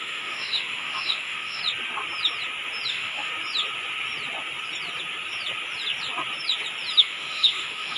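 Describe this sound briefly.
Steady hiss of rain.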